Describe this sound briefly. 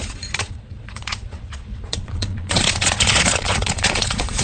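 Kitchen handling sounds in a run of separate bursts with quiet gaps.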